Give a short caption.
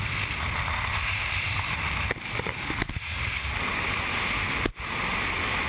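Loud, steady rush of freefall wind buffeting a skydiver's camera microphone.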